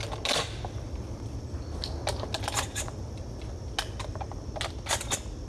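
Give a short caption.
Shotgun firing in a 3-gun stage run.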